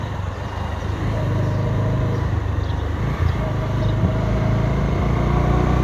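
A motor vehicle engine running with a steady low rumble, growing a little louder after about a second.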